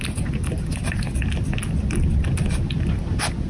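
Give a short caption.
Korat cat eating dried bonito flakes: faint, scattered crunching and clicking of chewing.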